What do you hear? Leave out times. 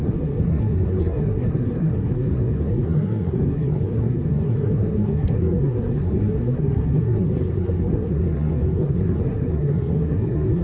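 Steady low roar of engine and airflow noise inside the cabin of an Airbus A320-212 airliner on its descent.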